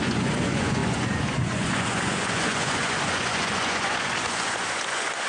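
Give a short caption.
Dense crackling hiss of a fireworks display's falling trailing stars.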